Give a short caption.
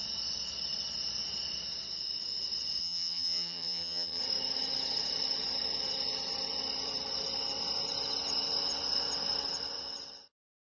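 Crickets and other night insects trilling steadily in a high-pitched chorus.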